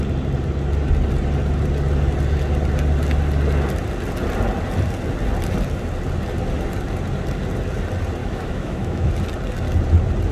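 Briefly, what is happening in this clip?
Car road noise from inside the cabin while driving on wet roads.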